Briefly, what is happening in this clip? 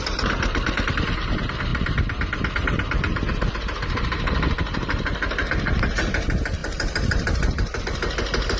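Mahindra Yuvraj 215 tractor's single-cylinder diesel engine running steadily, in a fast, even train of firing beats.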